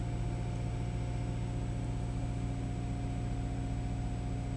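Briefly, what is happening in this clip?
Subaru Forester's 2.0-litre flat-four boxer engine at a steady fast idle of a little under 2,000 rpm, still warming up after a cold start in about −7 °C frost, heard from inside the cabin.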